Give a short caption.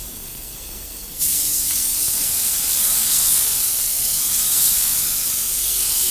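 Compressed-air paint spray gun hissing steadily as it sprays plastic primer onto a car body.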